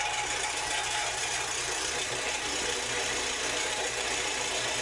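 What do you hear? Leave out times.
Central Machinery 1 HP 4x6 horizontal metal-cutting band saw running steadily, its blade cutting into 1-inch square metal stock with a dense, even grinding.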